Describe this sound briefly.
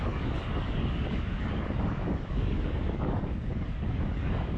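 Wind buffeting the action camera's microphone on a moving bicycle: a steady low rumble.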